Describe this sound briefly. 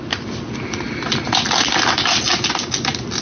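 A foil Prizm trading-card pack wrapper being torn open and crinkled by hand.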